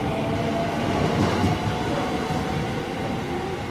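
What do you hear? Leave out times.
JR West Haruka limited express electric train pulling out and gathering speed, its inverter-driven traction motors whining and rising in pitch over the noise of wheels on rail.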